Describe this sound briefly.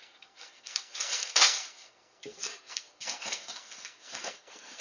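A cardboard box being opened by hand: flaps and crumpled packing paper rustling and crinkling, with scattered clicks and knocks.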